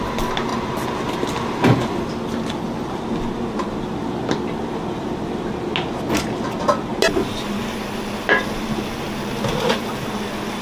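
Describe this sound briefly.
Kitchen clatter: dishes, pots and utensils clinking and knocking at irregular moments, a few strikes ringing briefly, over a steady low hum.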